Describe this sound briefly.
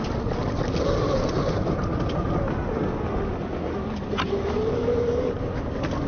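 Electric enduro motorcycle with a 12 kW MG160A motor being ridden: the motor's whine rises and falls with the throttle over a steady low rumble.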